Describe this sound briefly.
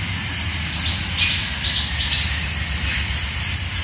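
Outdoor ambience.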